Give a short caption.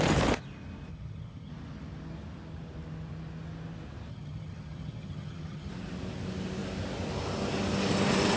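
Long-tail boat engine running at full throttle, loud and noisy from on board.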